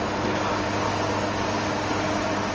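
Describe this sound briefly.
Cabin drone of a military transport aircraft in cruise flight, heard in the cockpit: a steady low propeller and engine hum with several steady tones over an even rush of air noise.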